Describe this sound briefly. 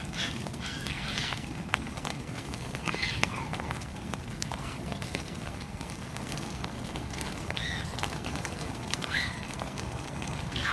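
Short, high squeals from an unseen animal.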